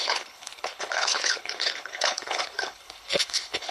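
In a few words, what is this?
toy blocks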